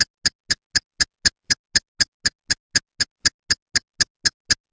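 Clock ticking: sharp, evenly spaced ticks at about four a second.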